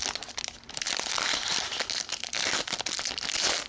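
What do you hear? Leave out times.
Clear plastic wrapper of a football trading-card pack crinkling in irregular bursts of crackles as it is handled and opened by hand.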